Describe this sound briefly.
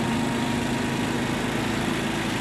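John Deere lawn tractor's engine running steadily under the rider.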